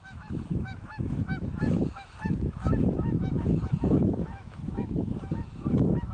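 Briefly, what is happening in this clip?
A flock of geese honking repeatedly, with many short calls overlapping. Wind rumbles in gusts on the microphone and is the loudest part.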